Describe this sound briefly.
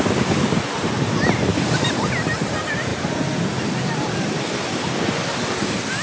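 Surf breaking and washing up a sandy beach, mixed with wind buffeting the microphone.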